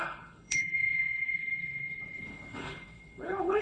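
A single bright bell-like ding about a second in, one clear tone with overtones ringing out and fading over about two and a half seconds. Brief bits of a woman's voice come before and after it.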